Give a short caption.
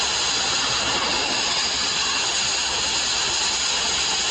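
Abrasive blasting: a steady, loud hiss of grit and compressed air from a blast nozzle working over steel plate.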